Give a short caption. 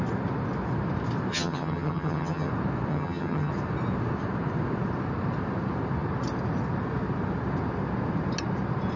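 Steady cabin noise of an Airbus A380 in flight, a low even rush, with scattered light clinks of cutlery on dishes.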